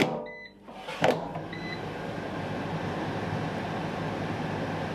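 Cosori dual-zone air fryer: its drawers are pushed shut with a knock about a second in, two short beeps sound, and the fans start up and run steadily as both zones resume cooking.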